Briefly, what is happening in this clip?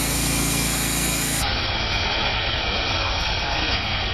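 Small engine-driven fogging sprayer running flat out and blasting a cloud of mist: a loud, steady engine hum under a rushing hiss.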